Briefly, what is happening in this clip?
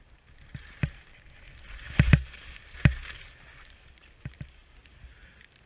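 Skis swishing through deep snow, a hiss that rises and falls with each turn, broken by several sharp knocks and thumps.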